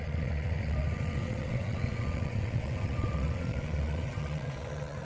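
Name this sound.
siren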